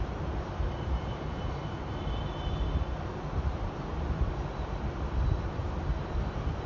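Steady low rumbling background noise with no speech, with a faint high tone about a second or two in.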